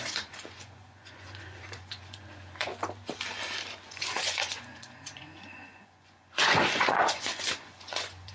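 Paper rustling and crinkling as the pages of a large picture book are turned and handled close to the microphone, in several irregular bursts, the loudest about six and a half seconds in.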